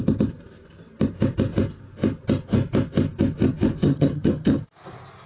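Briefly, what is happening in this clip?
Hammer blows on a wooden cabinet frame.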